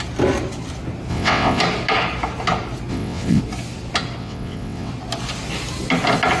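Sharp metallic clicks and knocks from hands working the fittings of a stopped Kubota diesel-driven air compressor. They come scattered through the first half, then in a quick cluster of clunks near the end as a starting crank handle is fitted to the engine.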